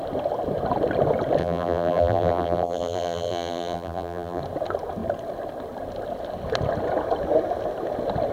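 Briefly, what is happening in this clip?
Water sloshing and gurgling in uneven swells.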